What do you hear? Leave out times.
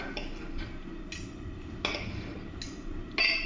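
Metal fork and knife clinking and scraping against a glass baking dish while shredding boiled chicken thighs: irregular sharp taps, a couple of them ringing briefly. A steady low rumble runs underneath.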